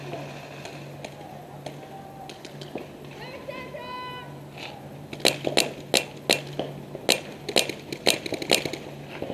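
Paintball marker firing close by, about eight sharp shots in uneven bursts over roughly three seconds, starting about five and a half seconds in.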